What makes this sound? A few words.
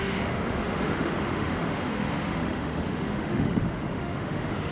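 vehicle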